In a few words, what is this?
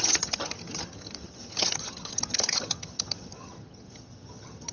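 candy wrapper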